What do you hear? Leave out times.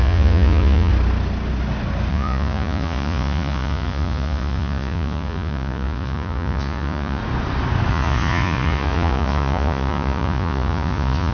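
Town street traffic.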